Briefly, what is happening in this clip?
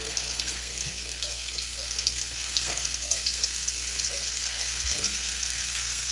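Flour-dredged venison steaks frying in hot bacon grease in a skillet: a steady crackling sizzle of many small pops.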